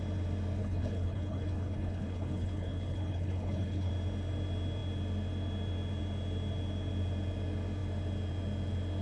External SCSI storage enclosure noise-drone
Hard-Disk-Drive, Noise, Loopable, Drone, Computer, HDD, Retrocomputing, Disk-Drive, Old, Computer-Fan